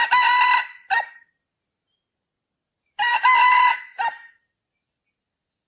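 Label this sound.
junglefowl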